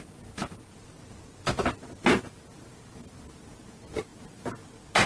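Keys on a Commodore 64 keyboard pressed one at a time: a handful of separate, short clicks at uneven spacing, the loudest about two seconds in and near the end.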